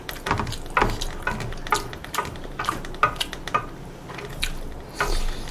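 Chopsticks clicking and scraping against a stainless steel tray as saucy fried noodles are picked up, in short irregular taps, with eating sounds in between.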